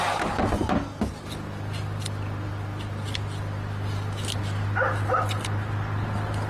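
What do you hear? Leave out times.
Heat gun running steadily.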